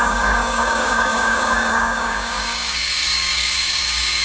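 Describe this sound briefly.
Angle grinder cutting steel strap, a loud steady whine that starts abruptly.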